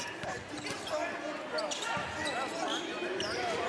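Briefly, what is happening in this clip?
Crowd chatter and shouts echoing in a gymnasium, with a basketball bouncing on a hardwood court and a few sharp knocks.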